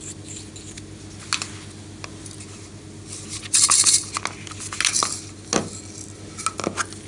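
Hard plastic toy being handled: a short rasping scrape about four seconds in, then a sharp plastic click and a few smaller clicks.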